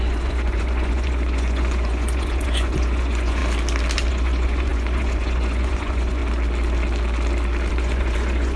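Spicy Korean seafood-and-kimchi noodle broth simmering in a pan with a steady hiss, and a few light clicks of a spoon against the pan in the first four seconds.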